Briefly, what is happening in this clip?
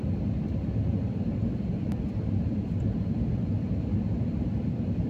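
Steady low rumble of a jet airliner's engines and rushing air, heard from inside the passenger cabin as the plane descends on its landing approach.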